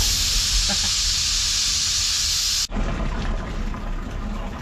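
Pressure cooker on a gas stove venting steam through its weight valve in a loud, steady hiss: the cooker is at full pressure. The hiss cuts off suddenly about three seconds in, leaving a low steady rumble.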